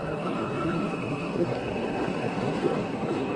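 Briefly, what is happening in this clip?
R160 subway train running through the station with a steady loud rumble and high, drawn-out wheel squeal.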